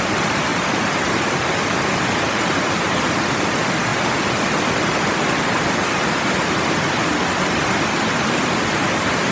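Tanew river water rushing over low rock ledges in small rapids, a steady, even rush.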